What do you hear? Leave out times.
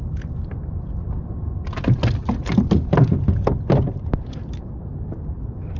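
Scattered knocks and clatter of fishing gear being handled on a kayak.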